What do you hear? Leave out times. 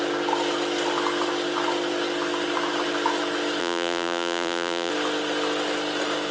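Philips Senseo coffee maker's pump running through a two-cup brew cycle: a steady hum over the splashing trickle of water pouring from the spout into a glass.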